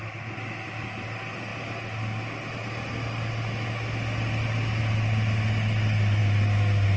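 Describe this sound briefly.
Hino 500 dump truck's diesel engine running steadily under load as the loaded truck climbs a dirt hill, growing louder as it draws near.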